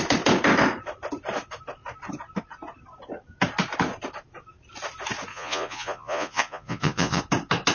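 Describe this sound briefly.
Claw hammer driving nails into a wooden frame: runs of quick, sharp strikes.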